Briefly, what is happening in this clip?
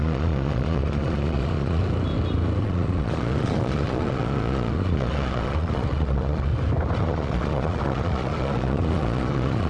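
Single-cylinder sport motorcycle engine running under way, heard from the bike itself, its pitch rising and falling as the throttle opens and closes through the gears.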